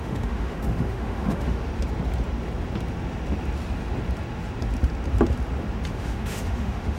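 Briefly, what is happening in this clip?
Wind buffeting the microphone of a handheld camera as it is carried along, a steady low rumble with a few light knocks from handling and footsteps.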